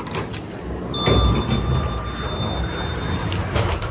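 KONE MonoSpace lift's automatic sliding doors working: a few clicks, a low rumble and a steady high whine lasting about two seconds.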